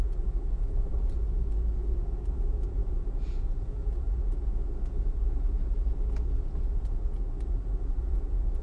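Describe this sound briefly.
Steady low rumble of an Amtrak Empire Builder passenger car riding the rails, heard from inside the car while under way.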